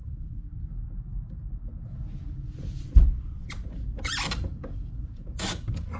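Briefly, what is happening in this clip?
Hands and tools working the wiring and breakers inside a live electrical breaker panel: a run of clicks, knocks and short scrapes.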